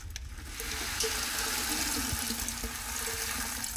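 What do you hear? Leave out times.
Crushed metallurgical slag, lumps under 25 mm, poured from a plastic bucket into a water-filled stainless steel chamber.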